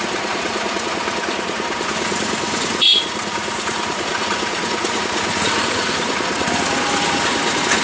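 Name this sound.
barrier beeper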